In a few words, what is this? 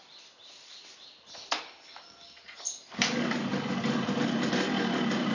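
engine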